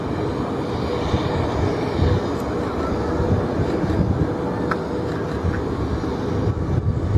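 Jet engines of an Airbus A320neo airliner running at taxi power: a steady engine noise with a low rumble and a constant low hum.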